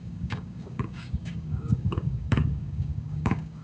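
Basketball bouncing on a concrete court: sharp slaps roughly once a second, the loudest two near the end, over a steady low hum.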